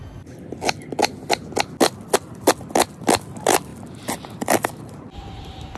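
Knife chopping an onion on a wooden cutting board: about a dozen sharp chops, roughly three a second.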